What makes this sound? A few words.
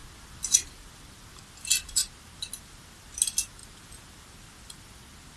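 metal object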